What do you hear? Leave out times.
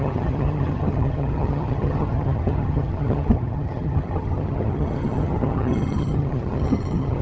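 MLW-built diesel locomotive CP 1557 running under power, heard loud from the coach behind, with wheels clicking over the rail joints.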